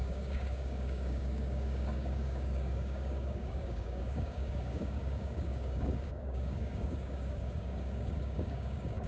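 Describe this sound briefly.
Bulldozer's diesel engine running steadily, its sound mostly deep and low.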